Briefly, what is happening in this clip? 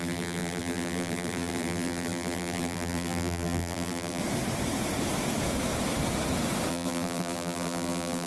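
Shallow creek water rushing steadily over flat rock slabs toward the lip of a waterfall.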